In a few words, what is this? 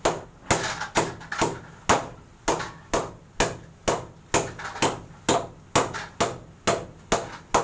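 hammer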